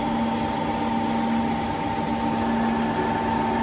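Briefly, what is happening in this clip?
Steady hum of running workshop machinery, an electric motor drone with a few fixed tones.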